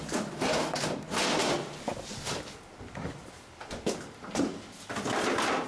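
Stainless-steel refrigerator and freezer doors being pulled open and pushed shut while someone rummages inside, an irregular run of clunks and rustles that is loudest about a second in and again near the end.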